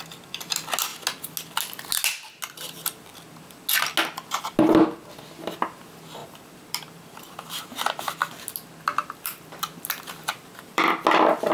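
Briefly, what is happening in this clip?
Plastic case of an HP HSTNN-LB88 laptop battery pack being pried and cut apart with pliers and a screwdriver: irregular cracks, clicks and creaks of the plastic with clinks of the metal tools.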